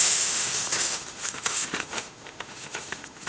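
Thin clear plastic bag crinkling and rustling as it is handled. It is a dense, continuous rustle for about the first second, then breaks into scattered short crackles.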